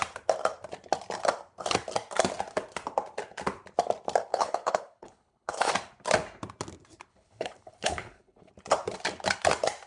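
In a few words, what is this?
stacking cups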